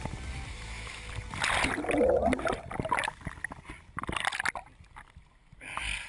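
Water splashing and sloshing in irregular surges and bursts.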